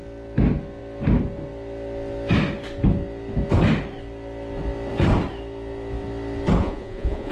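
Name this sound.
knocking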